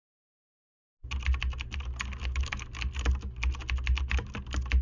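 Rapid computer-keyboard typing, a dense run of key clicks over a low hum, starting abruptly out of silence about half a second in.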